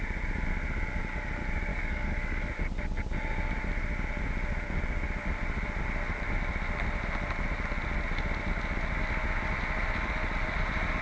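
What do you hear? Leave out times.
Märklin model ICE train running along the track, heard from a camera riding aboard.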